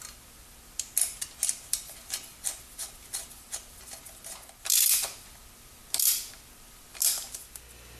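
Small metal clicks and scrapes as an oil-line union fitting is worked and tightened by hand on a vintage motorcycle engine: a run of light clicks about three a second, then three sharper clicks over the last few seconds, the first a short scrape.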